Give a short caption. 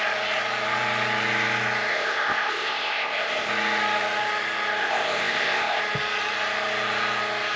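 Proctor Silex stick blender running in one long continuous burst, its motor whining steadily as it blends lard, lye and water soap batter that is still liquid, not yet at trace.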